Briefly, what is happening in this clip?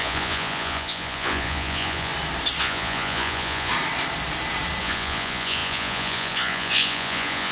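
Automatic milk powder bag packing machine running: a steady low hum with scattered clanks and clicks from its grippers and conveyors.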